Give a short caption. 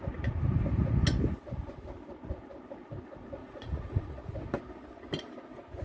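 Stainless steel pressure cooker lid being handled and lifted off its pot, giving a few light metallic clicks and knocks.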